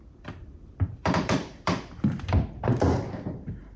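A quick, irregular run of knocks and thuds, about half a dozen, starting about a second in, the loudest near the end.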